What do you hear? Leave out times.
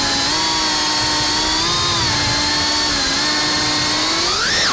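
FPV whoop drone's electric motors and propellers whining steadily in cruise, with small wobbles in pitch as the throttle shifts.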